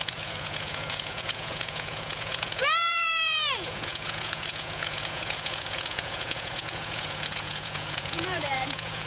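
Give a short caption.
A large fire in a burning wooden outhouse, crackling steadily over a steady low hum.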